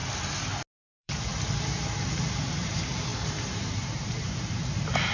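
Steady low rumble with an even hiss, cut by a brief gap of silence about half a second in, with a short higher-pitched sound near the end.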